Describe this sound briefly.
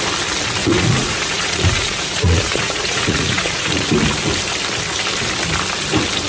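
Cornmeal-breaded fish deep-frying in a skillet of hot oil: a steady crackling sizzle, with a few brief soft knocks scattered through it.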